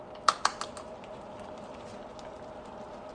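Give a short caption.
A spoon tapping against the rim of a bowl to knock off foam skimmed from simmering cranberry sauce.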